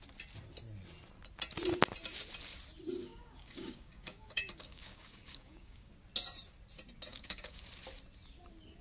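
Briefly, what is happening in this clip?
Eggs being set one at a time into a stainless steel pot of water, with scattered light clinks of shell on metal and small splashes.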